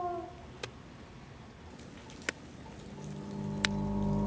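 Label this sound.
music drone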